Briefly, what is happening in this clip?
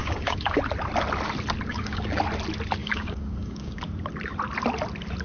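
Kayak paddling: the paddle blades dip in and water drips and splashes off them in irregular, small splashes as the kayak glides over calm water.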